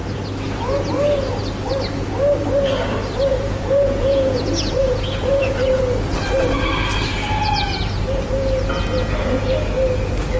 Corniglia, hostel - thin air
crisp morning ambience over the Corniglia village. church bells have almost all the air molecules for themselves. flocks of pigeons racing over the building. bird calls loop and swirl. first delivery truck departs.
La Spezia, Italy, 6 September, ~07:00